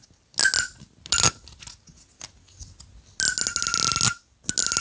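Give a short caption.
Teeth of a comb flicked with a fingernail right against a clip-on microphone: several short strokes.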